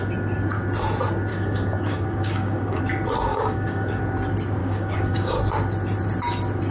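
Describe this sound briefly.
Close-miked chewing of steamed momos, with many short, irregular wet clicks and smacks of the mouth.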